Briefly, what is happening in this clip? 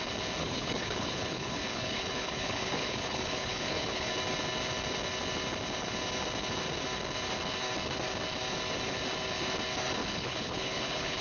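Vespa Ciao moped's small two-stroke engine running at cruising speed, with wind and road noise.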